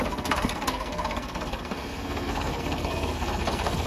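Ford 3610 tractor's diesel engine running steadily, with two sharp clicks within the first second.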